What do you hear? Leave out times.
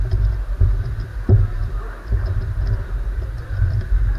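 Magnetic X-Man Galaxy sculpted megaminx being turned rapidly by hand in a speedsolve: plastic turning clatter in bursts.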